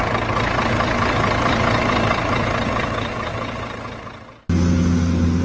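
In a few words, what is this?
truck engine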